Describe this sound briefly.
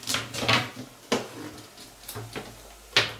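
Bathroom door and fittings being handled: a string of short scrapes and knocks.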